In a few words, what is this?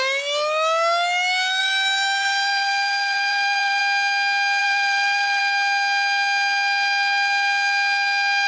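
siren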